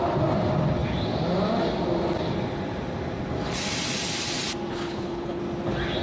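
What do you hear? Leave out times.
Automatic forging-line machinery: an industrial robot arm's servo motors whine in rising and falling glides as the arm swings.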